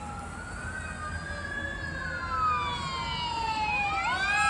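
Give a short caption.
Wail sirens of responding fire department vehicles, two or more overlapping, each sweeping up and down in pitch.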